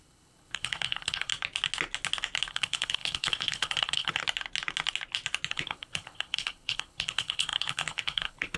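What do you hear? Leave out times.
Fast continuous typing on an aluminium gasket-mount mechanical keyboard (Monstargear XO K80 Alu) with Krytox-lubed Gateron X switches, PBT keycaps and foam and tape-mod dampening. Dense key clacks, with three short breaks in the typing.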